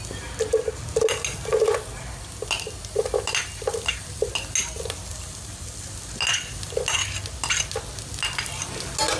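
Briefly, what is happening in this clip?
A metal spoon knocking and scraping against a stainless-steel pot while stirring chopped shallots, garlic, lemongrass and lime leaves frying in a little oil, with a faint sizzle underneath. The knocks come irregularly.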